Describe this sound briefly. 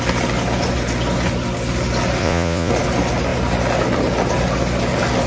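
Water running at a shampoo basin while hands massage thick shampoo lather through wet hair, over a steady low hum.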